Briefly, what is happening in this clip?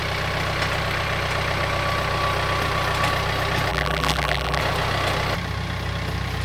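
John Deere 4044M compact tractor's four-cylinder diesel engine running steadily.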